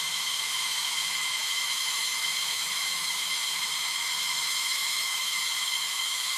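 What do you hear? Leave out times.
F-15E Strike Eagle jet engines running at ground idle: a steady high-pitched whine of several tones over a rushing hiss.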